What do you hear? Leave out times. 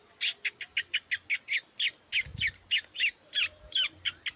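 Wild birds singing in dry scrub.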